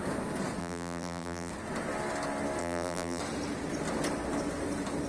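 Steady rain noise with a low, droning engine-like hum underneath, its pitch shifting around halfway through, and scattered light drop ticks.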